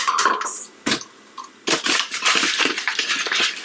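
Paper flour bag crinkling and rustling as a measuring cup is dug into it to scoop flour, in two bouts: about a second at the start, then a longer stretch from about two seconds in.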